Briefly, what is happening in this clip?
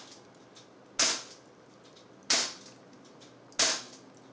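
Sig Sauer M17 .177 CO2 pellet pistol firing single shots into a water-filled plastic milk jug.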